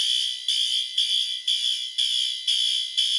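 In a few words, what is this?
fire alarm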